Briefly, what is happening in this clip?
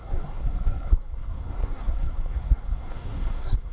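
Low, irregular rumble of wind buffeting the camera's microphone on an open boat, rising and falling in gusts, with a few faint short chirps now and then.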